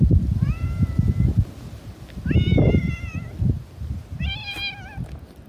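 Domestic cat meowing three times, about two seconds apart; the middle meow is the loudest and longest, and the last wavers in pitch. Low rumbling gusts of wind on the microphone come and go beneath the first two meows.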